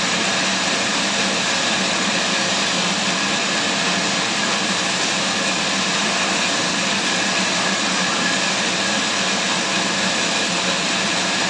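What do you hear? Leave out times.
Sawmill saw running steadily as it cuts through a large log: a constant mechanical drone with a steady hum and a higher whine, holding the same pitch and level throughout.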